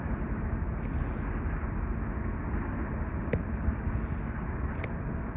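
Outdoor harbour ambience: a steady low rumble, with a short sharp click about three and a half seconds in and a fainter one near the end.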